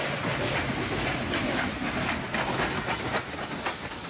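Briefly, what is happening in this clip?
Chesapeake & Ohio 1309, a 2-6-6-2 Mallet steam locomotive, passes close by.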